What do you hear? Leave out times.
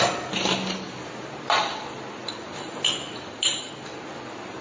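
Clinks and knocks of a glass coffee jar and its lid being handled beside a ceramic mug.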